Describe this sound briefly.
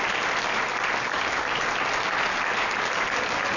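Large audience applauding steadily, a dense unbroken patter of clapping that neither builds nor fades.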